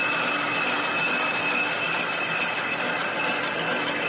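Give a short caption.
Single-wire barbed wire making machine running: a steady, dense metallic clatter of gears, shafts and the wire-twisting head, with thin, high steady whining tones over it.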